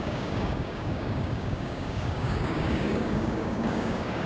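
Wind buffeting the microphone, a steady low rumbling rush.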